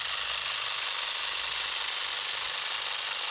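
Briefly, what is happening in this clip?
Small electric shrub trimmer running and cutting boxwood, its blades giving a steady buzz.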